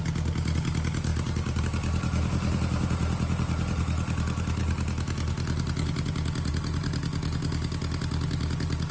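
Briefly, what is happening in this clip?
Air-cooled flat-four engine with twin carburettors in a Porsche 356 Speedster replica, idling as it warms up after a cold start.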